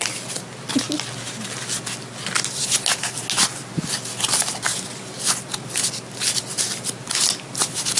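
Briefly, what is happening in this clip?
A dog chewing on a bus pass: irregular crackling, crunching bites.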